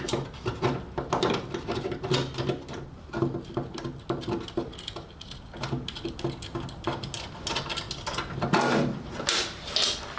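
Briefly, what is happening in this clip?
Hands working an old wiring loom out of a car's bare steel bulkhead: wires, clips and grommets rubbing and scraping on the metal, with irregular clinks and knocks of metal parts and tools.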